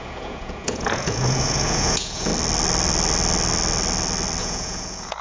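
Homemade reed switch motor with a four-magnet rotor, driving a plastic propeller. A few clicks come first, then a high, rapidly pulsing buzz with a low hum as it spins, swelling and then fading. It cuts off abruptly near the end.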